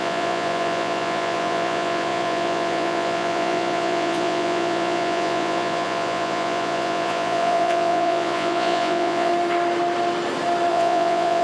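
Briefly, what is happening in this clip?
Steady hum and whine of the hydraulics driving a DEMAREC demolition shear as it cuts thick copper power cable into short pieces.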